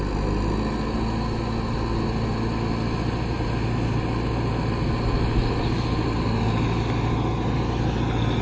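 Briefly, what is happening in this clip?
Kubota MU5502 tractor's four-cylinder diesel engine running steadily as it works a rotavator through flooded paddy mud, growing gradually louder as the tractor approaches.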